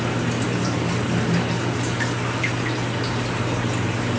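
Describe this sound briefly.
Water trickling and dripping steadily in a fish tank, with many small drips and a low steady hum underneath.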